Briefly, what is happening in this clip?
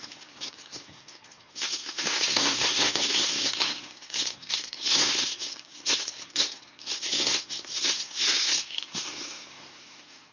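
Clear plastic wrapping crinkling and tearing as it is pulled off by hand, with small plastic bags of building bricks being handled.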